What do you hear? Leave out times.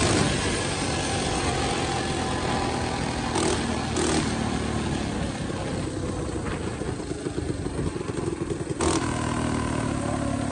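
Coleman CT200U minibike's 196cc single-cylinder engine, fitted with a 30 mm PWK carburettor, running under throttle on the move.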